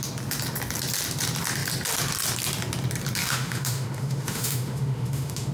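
Foil booster pack wrapper crinkling and crackling as it is handled and opened, a dense run of rustles that thins out near the end.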